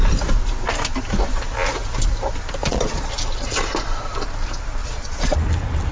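Scattered, irregular clicks and knocks of a compact diesel air heater and its fittings being handled and lifted out of a compartment, with a brief rush of noise near the end.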